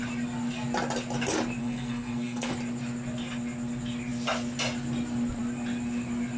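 Cut cotton fabric pieces being handled and stacked on a tabletop: soft rustling and a few light knocks, the loudest about a second in, over a steady low hum.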